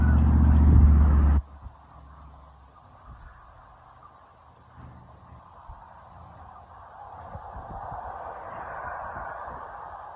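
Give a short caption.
Strong wind buffeting the microphone.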